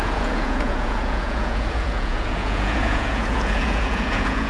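A motor vehicle running close by: a steady roar with a faint engine hum, loudest in the low rumble.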